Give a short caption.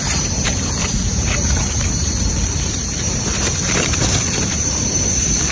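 A steady high-pitched drone of forest insects, with scattered clicks and scrapes from a small knife digging into soil and leaf litter.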